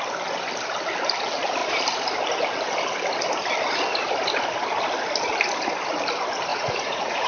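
Shallow mountain creek flowing over gravel: a steady rushing and trickling of water.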